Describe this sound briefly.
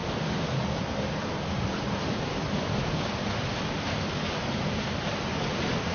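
Steady rushing of a small stream cascading down a narrow rock gorge.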